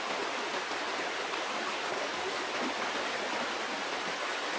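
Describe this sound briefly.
Stream water rushing steadily, an even unbroken noise.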